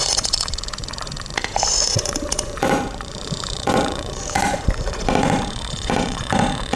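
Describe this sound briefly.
Sperm whales clicking underwater.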